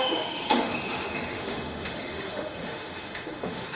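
Schindler 5400 elevator's arrival chime ringing out in several held tones, then a sharp clunk under a second in as the landing doors start to move, followed by the steady rumble of the doors sliding open, with a few light clicks.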